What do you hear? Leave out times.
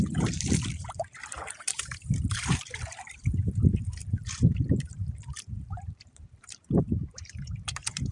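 Water sloshing and splashing in irregular bursts, with scattered small knocks and clicks.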